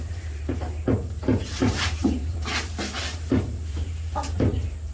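Chickens and guinea fowl pecking and scratching in pine-shavings litter, with a scattering of short, sharp pecks and low clucks at irregular intervals.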